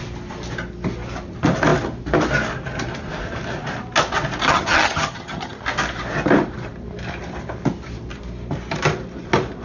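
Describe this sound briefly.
Corrugated cardboard being handled as display trays and center supports are folded and fitted together.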